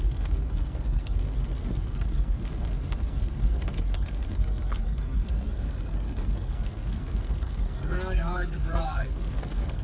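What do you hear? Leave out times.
Heavy rain on a car's roof and windshield, heard from inside the cabin, over the steady low rumble of the car driving on a wet road.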